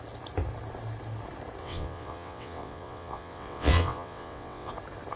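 A silicone spatula stirring and poking through thick lentil stew in a stainless steel pot, with wet squishing and small clicks against the pot, and one sharper knock a little before two-thirds of the way through. A faint low hum runs underneath.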